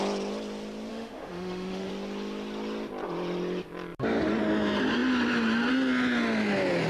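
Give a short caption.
Lancia Delta Group A rally car's turbocharged four-cylinder engine revving hard through gear changes as it passes, its pitch climbing and dropping again and again.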